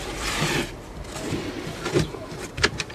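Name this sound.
wiping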